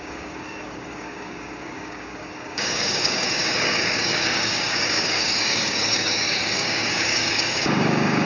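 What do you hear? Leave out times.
Steady machinery noise and hiss that changes abruptly several times.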